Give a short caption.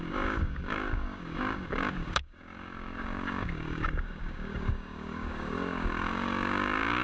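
Dirt bike engine heard from the rider's helmet, its pitch rising and falling as the throttle is opened and eased off.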